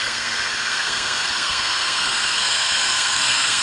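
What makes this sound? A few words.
water spray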